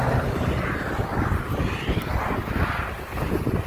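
Road traffic going by, with wind rumbling on the microphone.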